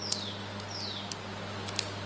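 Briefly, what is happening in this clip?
Paperboard earphone box and cardboard shipping carton being handled: scattered clicks, taps and rustles over a steady low hum.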